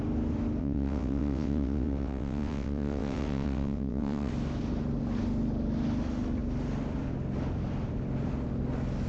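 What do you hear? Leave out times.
Jet ski engine running steadily under way, with water repeatedly slapping and spraying against the hull over the chop and wind buffeting the microphone.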